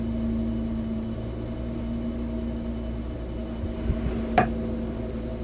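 Electric potter's wheel motor running with a steady hum as a plate turns on the wheel head, with one short tap about four and a half seconds in.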